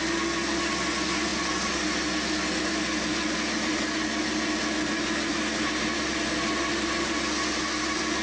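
Turbocharged Kia Picanto engine held at a steady 2,000 rpm under load on a dynamometer for load mapping: a steady drone and hiss with a constant hum, its pitch unchanging.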